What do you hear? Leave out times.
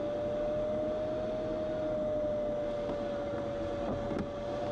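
Steady rush of air over a glider's cockpit, with the audio variometer's single continuous tone, whose pitch follows the climb rate.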